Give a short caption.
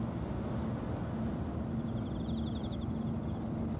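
Engines of a pair of small trawl fishing boats running steadily, a low even drone with a constant hum. Short high trills sound now and then above it.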